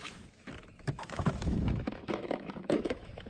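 A bass splashing back into the water beside a kayak, then a string of sharp knocks and clicks of a fishing rod and a plastic tackle box being handled against the kayak, the box's lid clicking open near the end.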